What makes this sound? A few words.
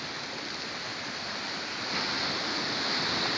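sea waves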